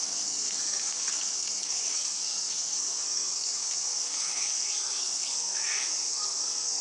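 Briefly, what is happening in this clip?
Steady, high-pitched insect chorus.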